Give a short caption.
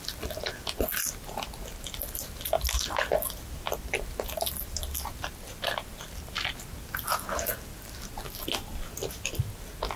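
Close-miked chewing of a Krispy Kreme original glazed doughnut, mouth sounds with many irregular small clicks and smacks.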